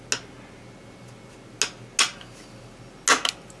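Plastic tremolo-cavity cover plate on the back of an electric guitar being worked loose and lifted off by hand, giving a few sharp clicks and snaps, the last two close together near the end.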